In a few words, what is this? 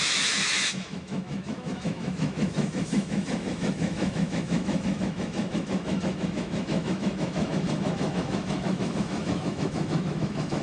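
steam locomotive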